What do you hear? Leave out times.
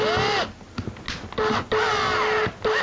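Cordless drill running in several short trigger bursts, its motor speed rising and falling, as it drives a tap to thread holes in a metal plate.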